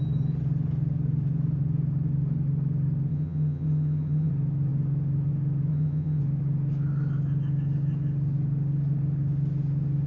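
Bus engine and drivetrain droning steadily inside the passenger saloon as the bus travels, a constant low hum with no change in pitch.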